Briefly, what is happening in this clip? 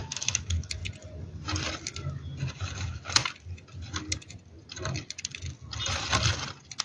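Budgerigar at a millet spray in a cardboard box: irregular light clicks and scratches throughout, with dull low thumps now and then.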